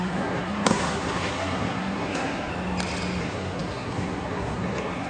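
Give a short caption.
Badminton rackets striking shuttlecocks in a reverberant indoor hall: scattered sharp smacks.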